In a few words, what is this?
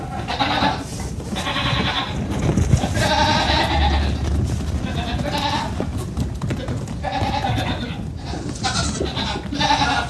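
goat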